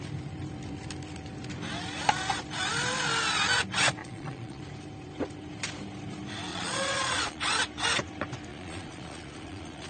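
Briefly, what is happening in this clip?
Hand screwdriver backing screws out of a cordless grass trimmer's plastic handle housing: the screws squeak in the plastic in four short spells of twisting.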